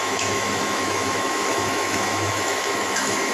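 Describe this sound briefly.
Pot of prawn soup bubbling at a rolling boil over the steady hum of an electric cooktop, with a few faint clicks as a ladle stirs it.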